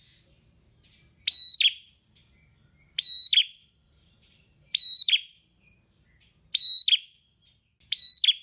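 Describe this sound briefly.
Caged prenjak, a rufous-headed tailorbird, singing its call over and over.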